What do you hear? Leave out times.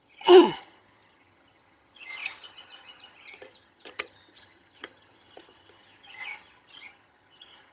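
Scattered knocks and scrapes of a frost-free yard hydrant's head and handle being worked by hand on the standpipe.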